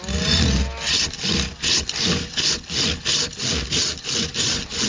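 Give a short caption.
Silky Sugoi 360 Japanese pruning saw cutting through a live tree branch by hand.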